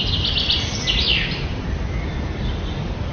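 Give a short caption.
Songbirds singing.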